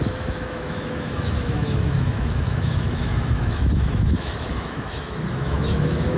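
Small birds chirping and twittering repeatedly over a low steady background rumble. A brief low thump about four seconds in is the loudest moment.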